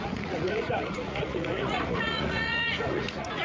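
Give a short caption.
Voices shouting across a football pitch during play: several calls from players and spectators over a steady outdoor hubbub.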